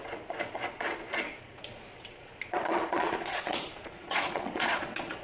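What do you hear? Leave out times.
Hand ratchet clicking in short runs while the bolts holding a van's bonnet catch are undone.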